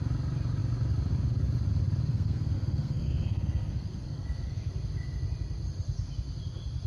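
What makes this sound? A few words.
vehicle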